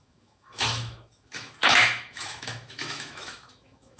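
Hands pressing into and pulling a large mass of glossy clear slime in a plastic tub: a run of squelches, the loudest about two seconds in.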